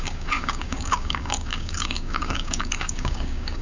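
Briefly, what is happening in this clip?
Crunchy bite into a deep-fried rice cake (tteok) stick close to the microphone.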